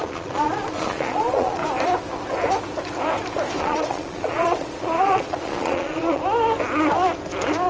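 Day-old newborn puppies squeaking and whimpering, several at once, in short squeals that rise and fall in pitch.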